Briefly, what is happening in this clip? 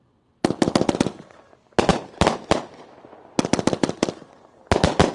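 41-shot 200-gram consumer firework cake firing.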